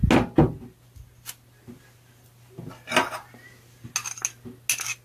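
Glass and ceramic dishes being handled on a table: two dull knocks just under half a second in as something is set down, then a run of light clinks and taps in the second half.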